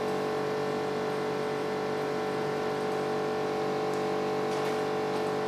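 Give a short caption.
Steady machine hum made of several steady tones over a faint hiss, unchanging throughout.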